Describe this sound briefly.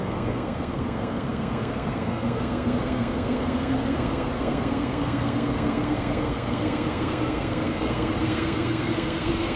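Taiwan High Speed Rail 700T train departing a station and accelerating.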